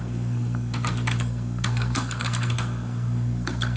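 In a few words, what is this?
keyboard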